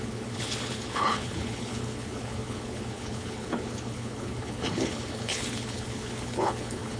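Plantain slices sizzling in hot grapeseed oil in a frying pan, with about five sharp taps and clinks of a fork against the pan, over a steady hum.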